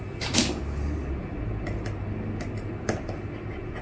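Small clicks and taps from hands handling an opened iPhone with its battery exposed, with one louder knock about half a second in and lighter clicks a few times after, over a steady low hum.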